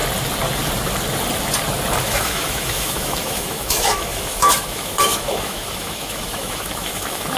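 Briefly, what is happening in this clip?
Fish curry simmering and bubbling in a metal karai, with a flat metal spatula stirring through it and scraping and clacking against the pan in three spells.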